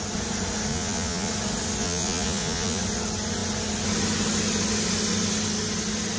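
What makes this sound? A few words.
spray gun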